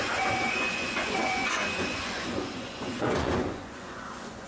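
Keio 9000 series passenger-door chime beeping twice, about a second apart, then the sliding doors thudding shut: the doors closing before the train departs.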